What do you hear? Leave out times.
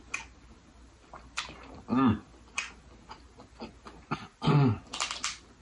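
Close-miked eating sounds from a lobster tail: wet chewing, lip smacks and scattered sharp clicks of shell and fingers being handled.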